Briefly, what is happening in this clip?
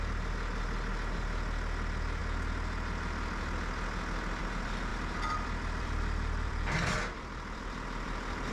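A John Deere tractor's diesel engine running steadily.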